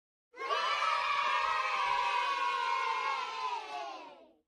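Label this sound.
crowd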